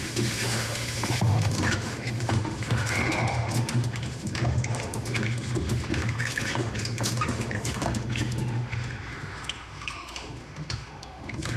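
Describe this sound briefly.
Kitchen tap running into a stainless steel sink as grapes are rinsed by hand in a plastic tub, with splashing and the clatter of the tub and a plastic colander.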